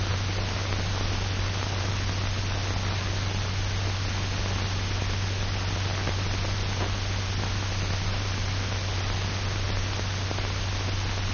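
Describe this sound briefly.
Steady hiss with a low hum underneath.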